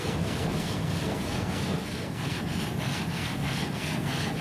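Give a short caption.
Multi-blade stone gang saw sawing through a basalt block, its blade frame drawn back and forth under a heavy spray of cooling water. The sound is loud and continuous, with a regular beat from the sawing stroke.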